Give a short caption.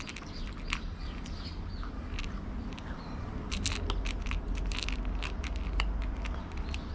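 A cat chewing and crunching food from a bowl, with irregular clicking bites, over a steady low rumble.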